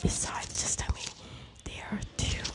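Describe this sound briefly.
A woman whispering close into a microphone.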